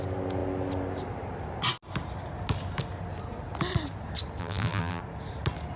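A basketball dribbled on a concrete court, with sharp bounces about once a second through the second half.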